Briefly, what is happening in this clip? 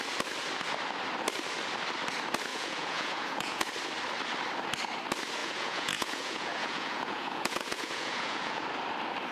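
Fireworks going off.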